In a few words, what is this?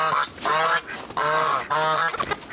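goose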